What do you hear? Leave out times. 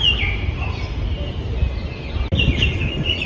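Outdoor ambience of songbirds chirping and singing in many short, varied phrases, broken by bouts of low rumble.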